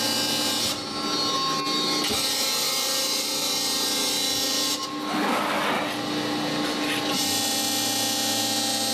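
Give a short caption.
Cincinnati CNC hydraulic press brake running.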